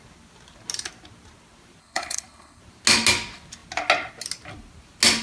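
Click-type torque wrench on a car's wheel lug nuts: a series of short sharp clicks, the loudest about two and a half and five seconds in, as each nut is brought to its set torque of about 95 foot-pounds.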